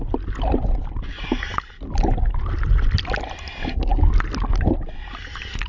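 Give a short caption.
Scuba diver breathing underwater through an EXO-26 full-face mask.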